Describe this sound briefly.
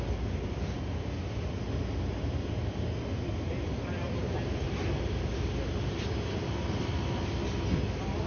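Busy shop ambience.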